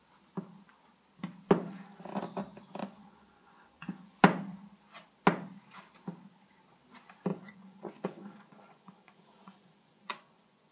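An eraser rubbed and pressed over a wet pickguard on an acoustic guitar's top, squeezing the last water droplets out from under it: irregular soft rubs and knocks on the guitar body, the loudest about one and four seconds in.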